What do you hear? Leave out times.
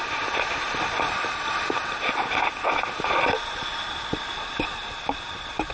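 Irregular sharp clicks and taps of a hand-held camera being jostled on a walking horse, over a steady hiss of surf.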